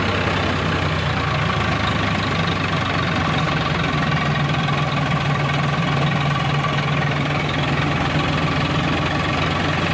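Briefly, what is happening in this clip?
Swaraj tractor's diesel engine running steadily under load, together with the continuous mechanical clatter of a tractor-drawn straw reaper working through wheat stubble.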